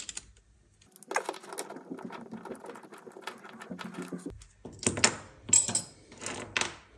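Rustling and rubbing of a wipe being worked over a hydraulic disc brake caliper to clean off leaking oil, with small clicks and clinks as the metal caliper parts are handled. A dense stretch of rubbing comes first, then a few sharper, brighter scrapes about four and a half to six and a half seconds in.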